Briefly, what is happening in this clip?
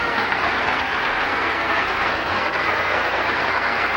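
Large theatre audience applauding: dense, steady clapping that carries on without a break.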